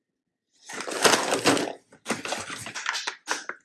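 Plastic snack packets crinkling and rustling as they are handled, in a stretch of about a second, then a run of scattered crackles a little later.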